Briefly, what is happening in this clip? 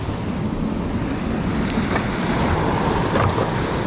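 Surf breaking on the rocks below, with wind buffeting the microphone in a steady rumble.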